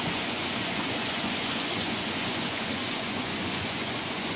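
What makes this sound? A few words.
stream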